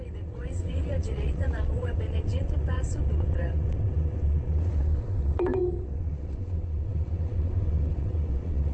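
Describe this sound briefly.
Low steady rumble of a car's engine and road noise, with faint voices in the background.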